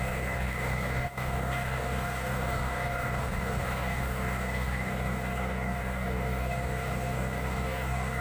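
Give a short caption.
Fishing boat's engine running steadily, a constant drone with a thin high whine on top.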